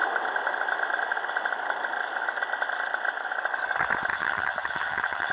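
Paramotor engine running steadily at low throttle on the landing approach. From about four seconds in it is joined by irregular thumps and rustling as the pilot's feet touch down and run through long grass.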